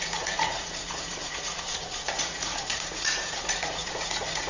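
Wire whisk beating a thick mix of roasted gram flour and warm ghee in a steel bowl: soft, steady scraping with light ticks of the wires against the bowl, and one sharper clink a little past three seconds in.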